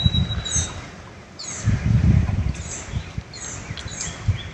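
Wild birds chirping, short high chirps that fall in pitch, coming every second or so, over an uneven low rumble.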